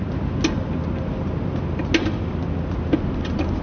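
A few sharp, separate metallic clicks from a brake spoon turning the star wheel adjuster inside an electric trailer drum brake, spreading the shoes toward the drum for the initial adjustment. A steady low hum sits underneath.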